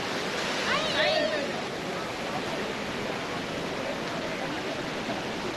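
Crowd chatter over a steady rushing noise, with a brief high, rising cry about a second in.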